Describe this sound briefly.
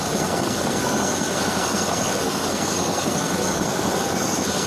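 CH-47D Chinook tandem-rotor helicopter heard from on top of its fuselage: loud, steady rotor and turbine noise with a steady high-pitched whine over it.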